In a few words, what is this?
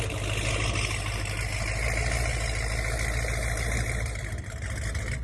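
SUV engine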